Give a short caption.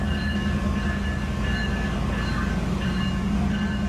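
GE P42DC diesel locomotive's V16 engine running loud and steady as the locomotive moves slowly up the track.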